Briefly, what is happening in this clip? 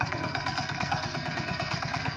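Kirloskar power tiller's single-cylinder diesel engine running steadily under load while its cage wheels churn through deep paddy mud.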